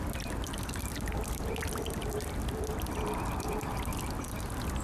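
A man urinating onto the ground among bushes: a faint, steady trickle of liquid.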